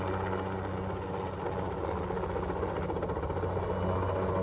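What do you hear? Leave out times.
Helicopter running steadily overhead as it works on a long lift line, a continuous rotor and engine noise with a low hum underneath.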